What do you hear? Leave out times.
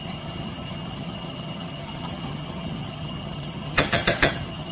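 Utensils clattering against stainless steel saucepans in several short bursts, over a steady appliance hum with a thin high whine.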